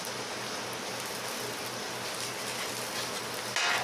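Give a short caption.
Metal kitchen utensils clattering against cookware: scattered sharp clinks and clanks, some in quick pairs and triples, over a steady background hiss.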